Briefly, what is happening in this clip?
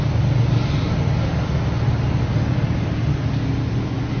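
A motor vehicle's engine running steadily, a low even drone with a constant hum.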